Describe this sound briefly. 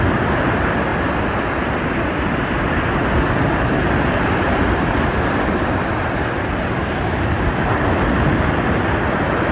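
Lake waves breaking steadily on the shore, a continuous surf wash that swells and eases slowly, with wind on the microphone adding a low rumble.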